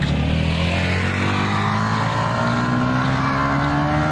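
Motorcycle engine running, its pitch climbing steadily as it speeds up.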